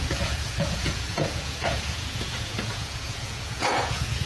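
Marinated chicken dropped into a frying pan of tomato-onion gravy, sizzling softly, while a metal spatula stirs and knocks against the pan a few times, the loudest knock about three and a half seconds in.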